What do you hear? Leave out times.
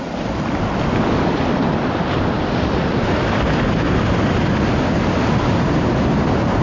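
Ocean surf breaking and washing ashore, swelling and easing as the waves come in, with wind buffeting the microphone.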